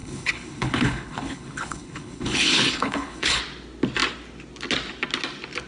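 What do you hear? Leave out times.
Plastic contact lens blister packs and small cardboard boxes being handled at a table: irregular light clicks and taps of plastic and card.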